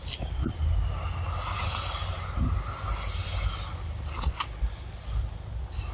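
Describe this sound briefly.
Insects chirring in one steady high tone, over a low rumble.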